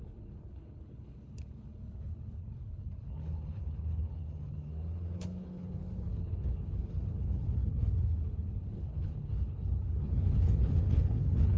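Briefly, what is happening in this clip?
Road noise inside a moving car.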